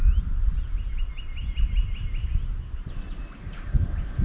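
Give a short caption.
Wind rumbling on the microphone, with bush birds calling over it.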